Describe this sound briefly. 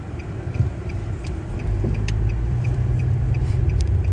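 Road noise heard from inside a moving car.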